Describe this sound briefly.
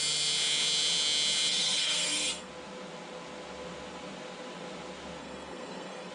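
TIG welding arc on aluminum sheet.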